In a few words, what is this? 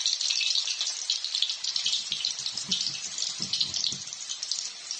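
frying oil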